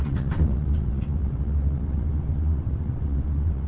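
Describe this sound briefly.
Forchbahn electric train running on the rails, a steady low rumble.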